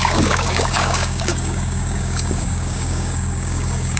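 Water splashing and lapping around a small aluminium fishing boat, with a few soft knocks, over a steady low hum.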